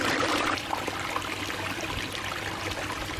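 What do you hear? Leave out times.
Water from a small backyard pondless waterfall splashing over boulders and running down a short rock-lined stream bed.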